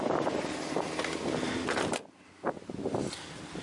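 Plastic clicking and rattling as an ATV's seat and body panels are pressed back into their clips, with a louder snap about two seconds in as the seat latches. A few faint clicks follow.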